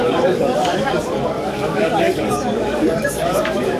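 Several people talking at once, their voices overlapping in chatter with no single clear speaker.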